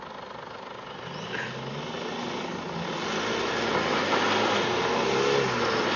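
SUV engine revving up under load during a strap recovery, as a Toyota Fortuner reverses to pull a Ford Endeavour stuck in a deep rut. The revs climb from about one and a half seconds in, hold near their peak for a couple of seconds, then ease off near the end.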